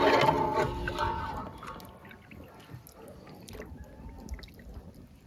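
A sudden knock from a hard object, ringing with a clear tone that fades over about two seconds, followed by faint scattered clicks of kitchen handling.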